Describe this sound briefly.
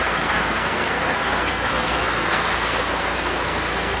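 Road traffic noise of cars driving past on a wet road.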